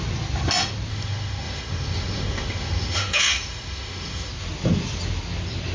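Metal hand tools clinking as they are picked up and set down: four separate clinks, the loudest about three seconds in, over a low steady hum.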